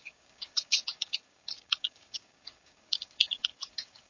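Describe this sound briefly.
Computer keyboard keystrokes as a terminal command is typed: faint, sharp key clicks in uneven runs with short pauses between them.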